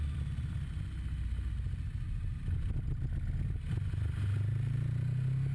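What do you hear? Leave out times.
Motorcycle engine running on the move, its note climbing and dropping several times as the bike accelerates and eases off through the gears, with heavy wind rumble on a microphone mounted low by the front fork.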